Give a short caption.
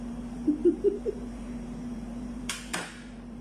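A steady low electrical hum from a kitchen appliance runs throughout.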